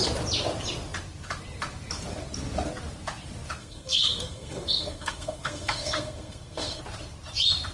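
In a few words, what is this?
sparrow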